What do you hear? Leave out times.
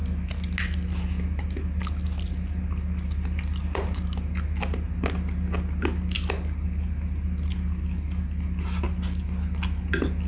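A person chewing and biting close to the microphone while eating a chicken leg by hand.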